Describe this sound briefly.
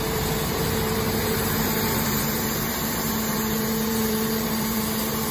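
Street sweeper truck running at work along the gutter: a steady engine and blower drone with a constant low hum, over the scrubbing of its rotating gutter broom.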